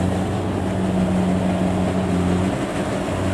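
Kubota DC70 combine harvester's diesel engine running steadily and loud while the machine works through deep, soft mud at the field's flooded edge. About two and a half seconds in, the low engine note briefly drops out, then comes back.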